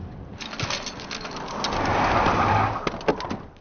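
A station wagon driving up over dirt and coming to a stop, its engine and tyre noise swelling to a peak about two seconds in and then fading, with a few light clicks near the end.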